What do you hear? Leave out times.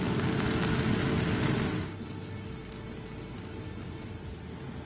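Bone-in steak sizzling in a frying pan as it is basted with its drippings.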